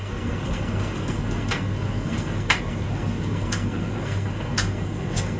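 Siemens iQ300 9 kg tumble dryer starting its cycle: a steady low motor hum sets in, with light ticks about once a second over it.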